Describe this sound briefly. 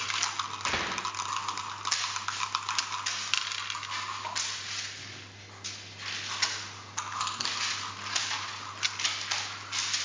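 Backgammon checkers clicking and sliding on a wooden board as moves are played, with dice landing on the board among them; a couple of heavier knocks stand out, and a steady low hum runs underneath.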